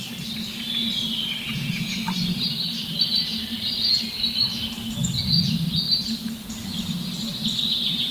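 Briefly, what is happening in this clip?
Many birds calling and singing at once, a dense, continuous chatter of overlapping calls, over a low steady rumble.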